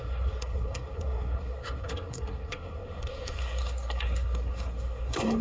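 Pliers clicking and scraping against wire connectors on an air conditioner compressor's burnt terminals: scattered small metallic clicks, with a sharper one about five seconds in, over a steady low rumble.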